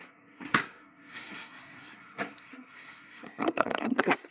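Handling noise as the camera is picked up and moved: a single sharp knock about a second in and faint rustling, then a quick cluster of sharp knocks and rubs near the end.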